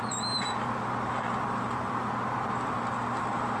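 A short, high-pitched creak of a rusty metal hinge, wavering briefly about half a second in, over a steady faint hiss.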